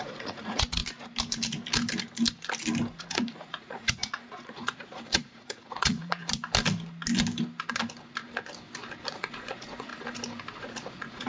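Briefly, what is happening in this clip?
Twin-shaft shredder's slow cutter shafts biting into a pair of large binoculars: irregular cracks and snaps over the machine's steady low hum.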